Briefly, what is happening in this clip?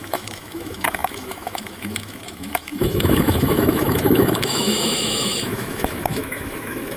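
Underwater sound picked up through a camera's waterproof housing.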